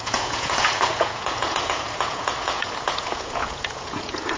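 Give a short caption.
Paintball markers firing: scattered sharp pops.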